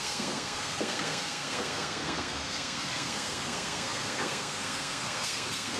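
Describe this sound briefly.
Horizontal band resaw line and its chain and roller infeed conveyors running: a steady, loud machinery din like a hiss, with a steady hum under it and occasional light knocks.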